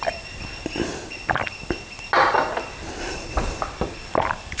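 Drinking water from a stemmed glass and handling it at the table: a few scattered soft knocks and glass clinks. The loudest comes a little over two seconds in, and another near the end.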